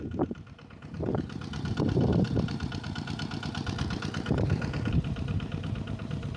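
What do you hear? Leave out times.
A small engine running steadily with a low rumble.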